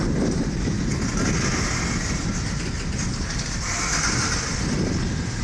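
CSX mixed freight train's tank cars rolling past, their steel wheels on the rails making a steady low-pitched noise.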